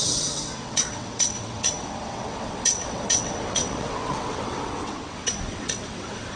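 Tent stakes being hammered into gravel: sharp, ringing metal strikes in quick groups of two or three, about half a second apart, with short pauses between the groups.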